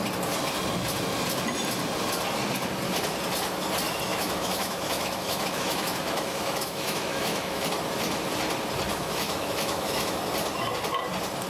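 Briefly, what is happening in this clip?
Running machinery of a motor stator production line: a steady hum under dense, rapid clicking and clattering.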